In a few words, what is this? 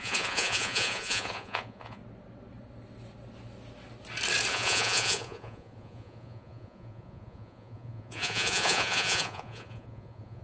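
pet food dispenser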